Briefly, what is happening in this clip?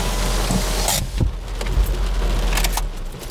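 Honda car's engine running with a low hum inside the cabin.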